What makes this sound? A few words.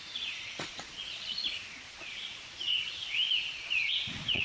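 water, birds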